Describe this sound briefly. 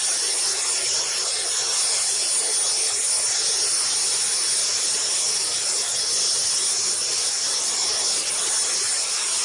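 RC jet's model turbine engine running steadily in flight, heard from a camera on the airframe: a loud, steady high-pitched whine over heavy wind rush.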